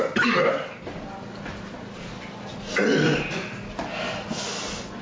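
Young men coughing, clearing their throats and hissing air through their teeth against the burn of extremely hot chicken wings: a loud outburst at the start, another about three seconds in, and a short hiss near the end.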